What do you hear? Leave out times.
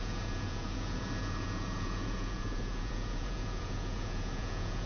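Helicopter in cruise flight heard from inside the cabin: a loud, steady drone with a strong low rotor hum and thin, steady whining tones above it.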